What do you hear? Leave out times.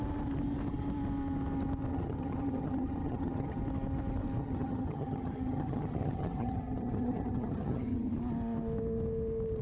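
Racing motorcycle engine heard from the bike's onboard camera as it decelerates from high speed to a crawl.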